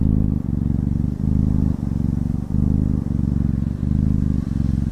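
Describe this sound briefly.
Kitten purring right against the microphone.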